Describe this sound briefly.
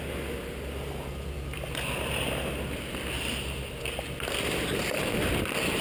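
Hockey skate blades scraping and carving the ice, with wind rushing over a helmet-mounted camera.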